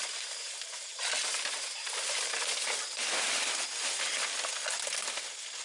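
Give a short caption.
Dry plant material crackling, snapping and rustling.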